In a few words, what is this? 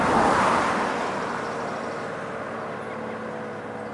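warning siren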